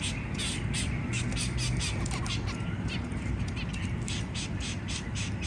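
Zebra finches calling: rapid, high, harsh chirps, about six a second, over a steady low rumble.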